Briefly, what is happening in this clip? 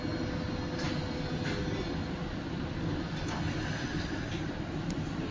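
A MetroLink light-rail train running, heard from inside the car as it slows into a station.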